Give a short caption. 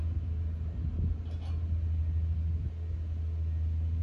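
An engine idling steadily, a low rumble.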